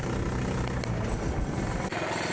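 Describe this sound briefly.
Engine of a small tractor towing a buggy train, running steadily with a chugging beat.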